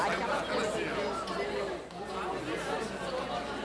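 Indistinct chatter of several people talking at once, a low-level murmur of overlapping conversations.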